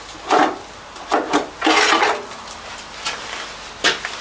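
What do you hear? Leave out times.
Hand dismantling of a seized Lister LR1 air-cooled diesel's top end: scattered scrapes, clinks and knocks of metal parts and tools.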